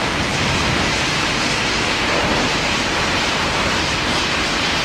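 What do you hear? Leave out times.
Heavy tropical downpour heard from a moving vehicle: an unbroken hiss of rain mixed with tyres and traffic on the wet road, with a low rumble beneath.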